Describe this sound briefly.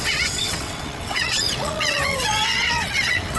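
A flock of gulls calling over and around the feeding spot: many short, overlapping squawks and wavering cries throughout.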